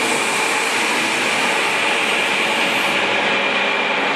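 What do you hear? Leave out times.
Commuter train at an underground station platform, its loud steady running noise and hum echoing under the roof.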